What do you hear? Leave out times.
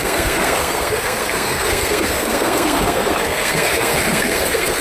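Black Sea waves washing onto the shore.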